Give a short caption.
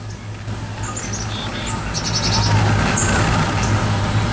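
Outdoor ambience of short bird chirps and rapid insect trills.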